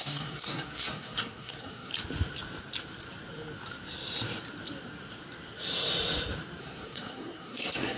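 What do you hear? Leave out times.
Crisp pani puri shells being cracked open and crunched while eating.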